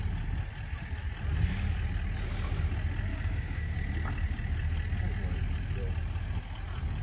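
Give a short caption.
Pickup truck engine idling steadily while hitched to a stuck motorhome, before the pull.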